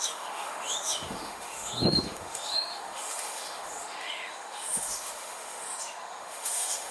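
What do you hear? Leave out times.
Small garden birds chirping over and over, short rising and arching calls, against a faint steady outdoor background.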